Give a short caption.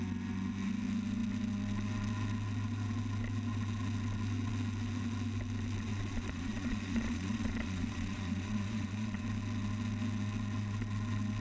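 Motorcycle engine running steadily at road speed, picked up close by a camera mounted on the bike, its note shifting slightly a few times.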